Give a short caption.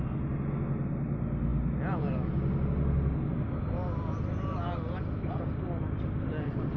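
City bus engine running, heard from inside the passenger cabin.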